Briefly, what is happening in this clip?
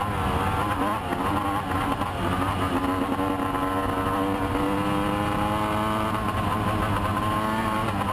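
Motorcycle engine running under way, its revs rising and falling slowly and repeatedly through the gears.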